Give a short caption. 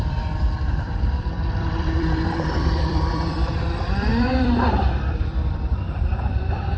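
Twin Roxxy brushless outrunner motors driving TFL water jets on an RC model boat, whining as the throttle is opened and closed: the pitch climbs, holds and drops again about half a dozen times.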